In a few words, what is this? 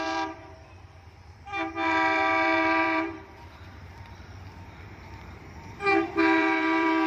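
train horn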